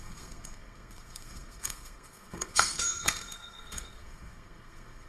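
Light clicks and rustles of trading cards and plastic sleeves being handled on a table, with a short chime ringing for about a second about three seconds in.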